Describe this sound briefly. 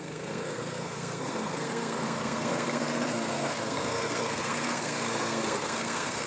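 Small motor boat engine running steadily.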